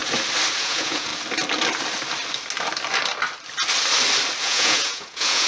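Plastic bubble wrap crinkling and rustling as it is handled and pulled apart by hand, a dense run of small crackles close to the microphone.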